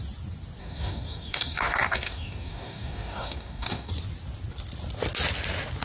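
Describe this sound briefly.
Short wooden knocks and crunchy rustles of camp gear being handled, in a few clusters. One of them is a carved wooden cup being set down on a sawn log stump. Faint bird chirps can be heard between them.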